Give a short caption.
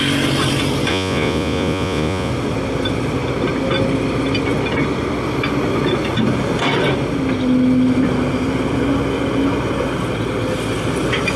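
Kobelco SK200-8 Super X excavator's diesel engine running steadily as the bucket digs soil.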